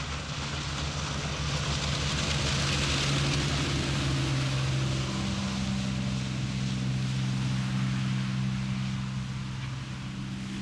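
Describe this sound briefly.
A 9 m Fluggaboat workboat's engine drones steadily at speed over a rush of water, spray and wind.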